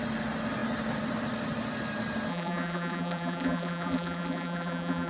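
Caterpillar D6R crawler bulldozer's diesel engine running steadily with an even hum as the dozer moves slowly on its tracks.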